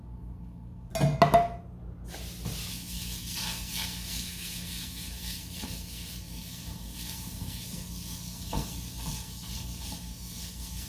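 Cloth rubbing back and forth over a stainless steel refrigerator door, a steady swishing wipe. It is preceded about a second in by a brief, loud burst of knocks.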